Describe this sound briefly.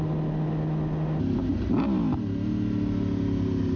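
A road vehicle's engine running loud under way. It holds steady revs.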